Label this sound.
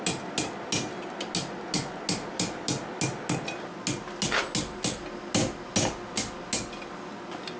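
hammer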